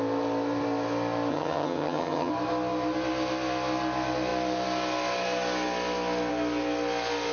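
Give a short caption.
4x4 pickup pulling-truck engines running hard at high revs.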